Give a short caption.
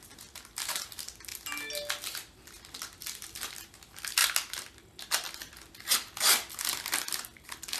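Wrapper of a basketball trading-card pack crinkling and tearing as it is opened by hand, in a run of irregular rustles and crackles.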